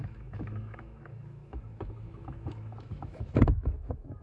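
Light plastic taps, clicks and scraping as a replacement heater blower motor is worked up into its housing under a Skoda Superb's dashboard. A few louder knocks come about three and a half seconds in and again near the end.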